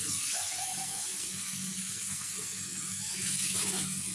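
Meat stock (yakhni) poured steadily from a bowl into a pot of tikka masala, splashing into a steel glass held in the pot, a little louder near the end.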